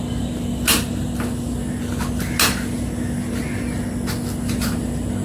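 Kitchen knife knocking on the counter as a vegetable is sliced: two sharp knocks about a second and a half apart, then a few fainter taps, over a steady low hum.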